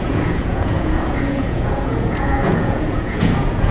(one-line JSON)
{"title": "University of Colorado Boulder, Regent Drive, Boulder, CO, USA - Game room and Bowling room", "date": "2013-02-01 17:00:00", "description": "There are many different sound in here", "latitude": "40.01", "longitude": "-105.27", "altitude": "1660", "timezone": "America/Denver"}